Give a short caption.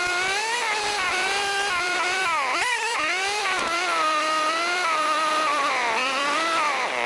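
Sped-up ATV engine, its pitch swinging up and down over and over as the rider works the throttle on the trail.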